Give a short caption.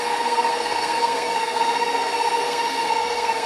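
Bowl-lift KitchenAid stand mixer running steadily, its beater mixing pastry dough, with a steady motor whine.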